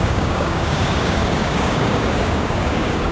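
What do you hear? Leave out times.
Steady wind buffeting the microphone over waves washing against the shore.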